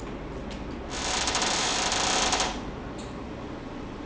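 A rapid run of fine mechanical clicks, a dense rattle that starts about a second in and lasts about a second and a half, over a steady low room hum.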